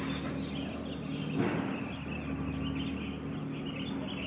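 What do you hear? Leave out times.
Wild birds chirping and twittering in many short high notes throughout.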